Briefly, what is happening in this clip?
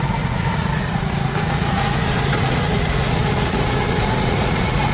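Small tracked boom sprayer running steadily as it crawls along the rows, its engine rumbling under a thin steady whine.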